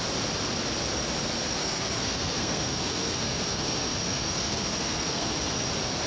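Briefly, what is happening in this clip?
Steady, even hiss with a thin high-pitched whine above it.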